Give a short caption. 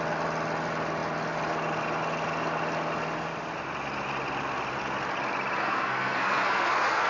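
Subaru Sambar kei truck's four-cylinder engine through a homemade split-manifold dual exhaust with Caton-style mufflers, heard from inside the cab: a steady low rumble while cruising.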